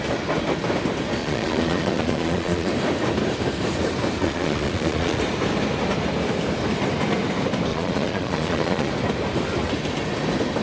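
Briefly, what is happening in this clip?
BNSF freight train cars rolling past: steady wheel-on-rail noise with clickety-clack over the rail joints.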